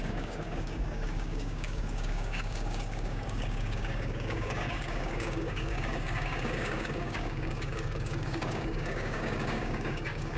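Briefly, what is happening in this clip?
A vehicle engine idling steadily, with background chatter.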